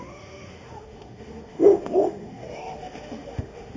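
A dog barking twice in quick succession.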